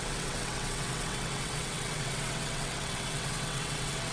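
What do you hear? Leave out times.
Wood-Mizer LT15 portable band sawmill, its engine running steadily under load while the band blade cuts lengthwise through a log.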